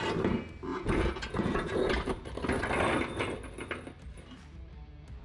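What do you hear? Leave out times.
Steel wheel dolly clattering and scraping on a concrete floor as it is pulled and pushed into place under a car tyre, with many knocks and rattles.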